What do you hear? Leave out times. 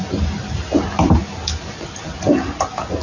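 Computer mouse clicking: a handful of short, sharp clicks, several in quick pairs, scattered over near silence.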